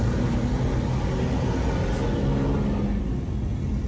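Loud, steady engine hum and road noise of vehicles crawling in heavy traffic.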